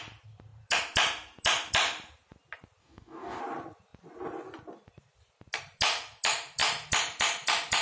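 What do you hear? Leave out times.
Hammer striking a steel punch on a thin German silver sheet, chasing the metal into a carved wooden relief: sharp metallic taps with a short ring.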